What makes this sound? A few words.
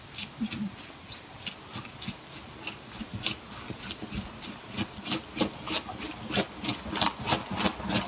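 footsteps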